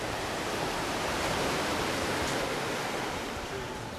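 Ocean surf washing onto a rock breakwater: a steady rush of water that swells over the first couple of seconds and eases off near the end.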